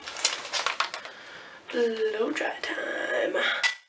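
Clicks and rustling handling noise, then from about halfway a low, indistinct voice. The sound cuts off abruptly at the end.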